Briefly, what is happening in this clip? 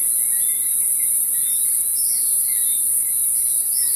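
Chorus of crickets and other insects: a steady, shrill, high-pitched drone.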